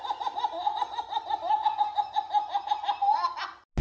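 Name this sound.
laughter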